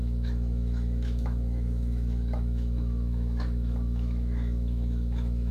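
A man eating: faint, scattered soft clicks of chewing and of fingers picking fries from a bowl, over a steady low hum.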